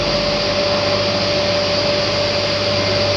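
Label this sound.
washing machine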